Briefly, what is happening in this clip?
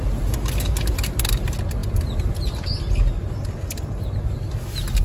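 Outdoor street ambience: a steady low rumble, with scattered light clicks and taps and a few faint chirps.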